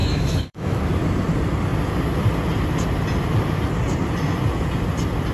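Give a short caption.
Steady road noise inside a moving car, tyres running on a wet highway under the engine's drone.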